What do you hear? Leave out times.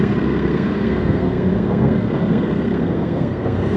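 Motor scooter riding through city traffic: steady engine and road noise, with short vehicle-horn toots now and then.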